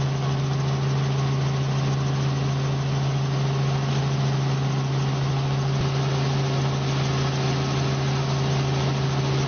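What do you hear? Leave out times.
Robinson R44 Raven II helicopter heard from inside the cabin: the steady drone of its piston engine and rotors.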